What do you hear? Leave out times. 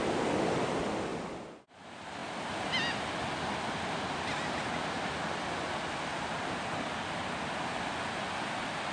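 Ocean surf on a beach: a steady rush of breaking and washing waves.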